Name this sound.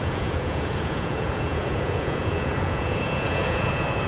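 jet airliner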